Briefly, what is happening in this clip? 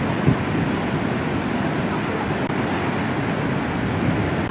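Swollen river in flood, muddy water rushing and churning through rapids and standing waves: a loud, steady rushing noise.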